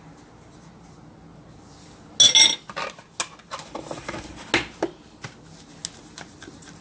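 Metal cutlery clinking against a ceramic bowl: one loud clatter with a short ring about two and a half seconds in, then scattered lighter clicks and taps.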